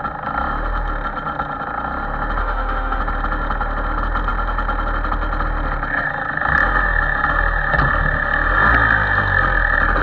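MZ motorcycle engine idling, growing louder over the last few seconds.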